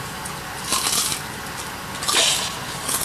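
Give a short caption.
Popcorn being chewed and crunched: scattered short crunches.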